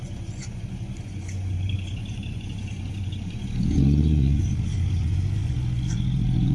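Heavy diesel engines running at work: a loaded six-wheel dump truck moving slowly through soft dirt and a tractor with a front blade. The low engine hum swells and grows louder about four seconds in, then holds steady.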